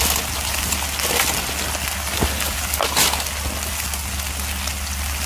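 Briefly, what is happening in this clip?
Noodles sizzling in a hot pan over campfire coals, a steady crackling hiss.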